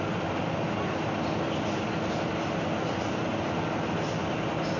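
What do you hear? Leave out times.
Inside the cabin of an MTR South Island Line S-train running through the tunnel: a steady rumble of wheels and air, with a constant hum throughout.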